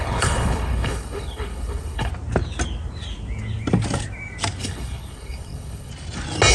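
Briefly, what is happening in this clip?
Split firewood pieces knocked and set down against brick and concrete, a scatter of sharp wooden knocks.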